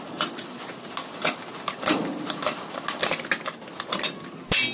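Hand pop-rivet gun setting a rivet in a motorcycle racing exhaust muffler: irregular clicking as the handles are squeezed and the mandrel is drawn. A single loud sharp snap near the end is the mandrel breaking off as the rivet sets.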